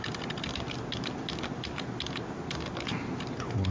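Computer keyboard being typed on, a run of irregular key clicks, several a second.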